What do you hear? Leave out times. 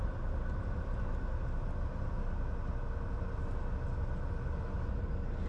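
Volvo semi truck driving on the road: engine drone and road noise making a steady low rumble, with a few steady tones above it.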